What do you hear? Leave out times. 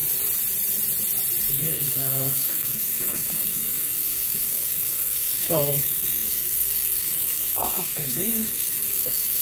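Steady high-pitched hiss of the recording's background noise.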